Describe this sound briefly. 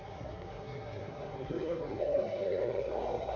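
Alstom Metropolis C751C metro train running, heard from inside the car: a steady rumble of wheels on track, with the electric traction motors whining in tones that rise in pitch as the train picks up speed.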